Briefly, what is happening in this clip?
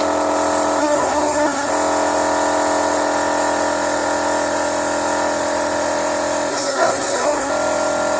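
A motor-driven machine running steadily, a constant hum with several fixed tones and no change in speed.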